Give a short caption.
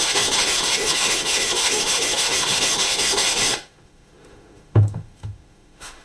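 A rectangular whetstone rubbed quickly back and forth over the steel cheek of a vintage Hults Bruk double-bit axe head, a steady rasping scrape as the cheeks are stoned after filing.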